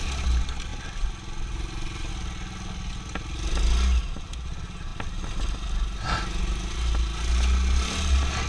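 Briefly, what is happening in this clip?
Quad bike (ATV) engine running as it is ridden along a snowy track, its pitch rising and falling with the throttle, over irregular low rumbling.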